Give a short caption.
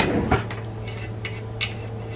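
Scraping strokes as dry-rotted rubber foam seal material is scraped off a camera's cover with a tool.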